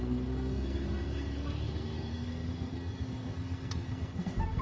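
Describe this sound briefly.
Cars and motorbikes running slowly past at close range, their engines humming.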